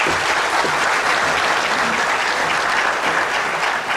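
Audience applauding steadily at the close of a speech.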